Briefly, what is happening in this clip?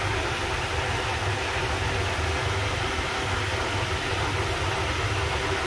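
Finolex wall fan running at a steady speed: a constant whir of air off the blades over a low motor hum.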